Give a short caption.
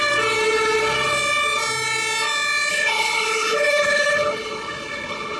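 Two-tone sirens of German emergency vehicles, a fire engine and an ambulance, switching steadily between a low and a high note.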